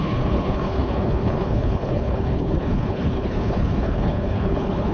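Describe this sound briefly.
Yamaha MT-10's crossplane inline-four engine running steadily at cruise, its note drifting only slightly.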